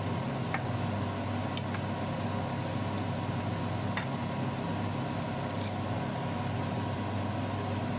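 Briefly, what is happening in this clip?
Pork simmering in a bubbling shrimp-paste sauce in a frying pan, over a steady hum, with a few sharp clicks of a spatula against the pan.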